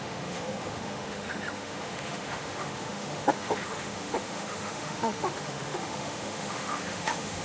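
Young chickens, about eleven weeks old, making short clucks and chirps. The calls are separate and scattered throughout, with a few louder ones around the middle.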